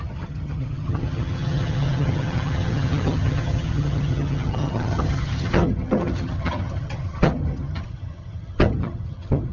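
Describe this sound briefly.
Heavy diesel engine working.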